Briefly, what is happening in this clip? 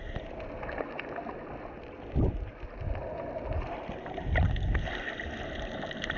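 Muffled underwater water noise.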